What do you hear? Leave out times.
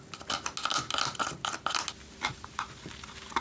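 Plastic knife scraping and tapping at pressed eyeshadow in a palette: an uneven run of small scratches and clicks.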